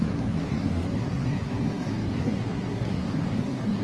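Heavy rain falling over a city, heard from high up: a constant, even roar with a low rumble underneath.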